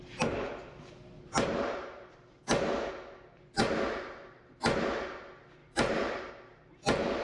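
Sledgehammer blows on a homemade steel bushing driver, driving a new pivot bushing into the lift arm of a Kubota SVL90-2 skid steer. Seven ringing metal-on-metal strikes, about one a second, each ring fading before the next blow.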